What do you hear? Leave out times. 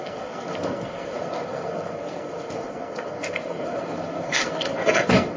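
Fabric being stirred in a large enamel stockpot of water on a gas stove: a steady low hiss with faint liquid sounds.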